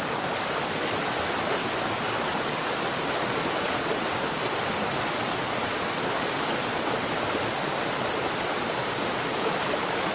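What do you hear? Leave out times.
Water falling underground at a rapid rate.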